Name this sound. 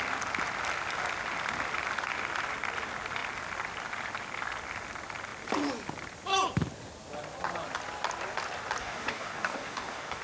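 crowd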